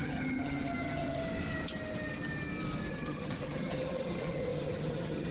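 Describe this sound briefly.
Fire truck's siren heard from inside the cab: its pitch glides slowly down for most of the time.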